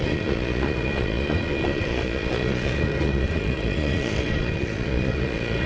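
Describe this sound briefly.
Empty covered hopper grain cars of a freight train rolling past at close range: a steady rumble of steel wheels on rail, with clicks over the rail joints and a steady high-pitched ring.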